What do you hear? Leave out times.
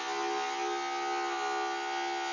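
Federal Signal Thunderbolt 1000T rotating outdoor warning siren holding a steady wail.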